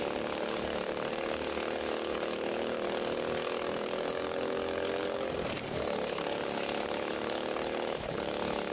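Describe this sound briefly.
Go-kart engine running hard, heard close from on board the kart. Its pitch keeps rising and falling.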